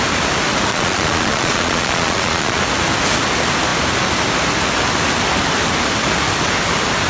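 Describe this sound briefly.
A steady, even hiss that stays the same throughout.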